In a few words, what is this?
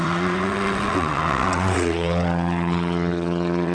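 car engine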